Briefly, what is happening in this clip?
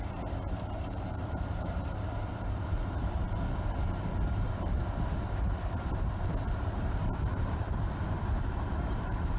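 1920 Minneapolis steam traction engine working under load as it pulls a gang plow, giving a steady low rumble.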